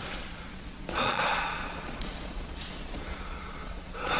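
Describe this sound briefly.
A wounded man breathing heavily.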